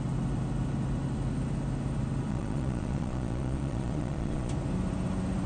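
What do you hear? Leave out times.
Semi-truck diesel engine running under engine braking on a 6% downgrade, heard from inside the cab over road noise.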